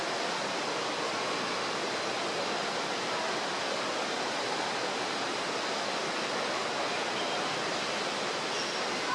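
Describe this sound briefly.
Water falling steadily into a pool in an indoor tropical rainforest exhibit, a continuous rushing. A few faint high chirps sound above it.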